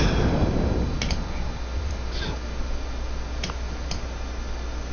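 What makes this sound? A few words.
computer mouse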